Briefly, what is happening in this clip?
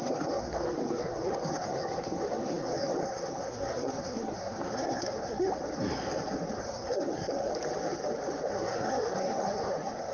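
Sea water sloshing and washing against a rocky shore, a steady noisy wash with scattered knocks and taps.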